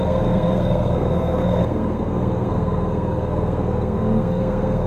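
Small outboard motor running steadily, pushing an inflatable dinghy along at an even speed with a constant engine hum and whine.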